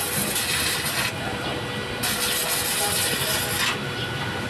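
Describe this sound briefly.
Arc welding from a portable inverter stick welder on the underside of a van's floor.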